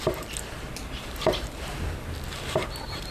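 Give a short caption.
Large kitchen knife chopping grilled lamb testicles on a thick wooden cutting board.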